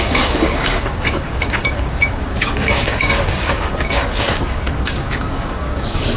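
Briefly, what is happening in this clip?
Wooden chopsticks clicking and scraping against a ceramic bowl at irregular moments.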